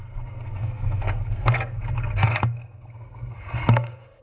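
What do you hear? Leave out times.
Loud wind and road noise buffeting a handlebar-mounted action camera on a moving bicycle, with a few knocks from bumps.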